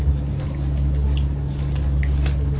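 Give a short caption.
Close-miked eating sounds: chewing of noodles and paratha dipped in pea curry, with many short wet mouth clicks and smacks, over a steady low hum that swells and fades at a regular pace.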